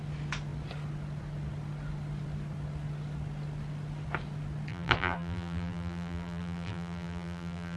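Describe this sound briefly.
A steady low hum, with a few faint clicks and taps.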